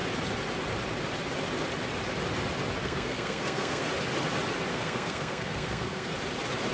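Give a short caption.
Steady rain falling.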